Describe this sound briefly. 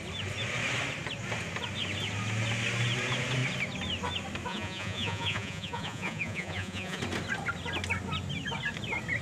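Domestic chickens clucking.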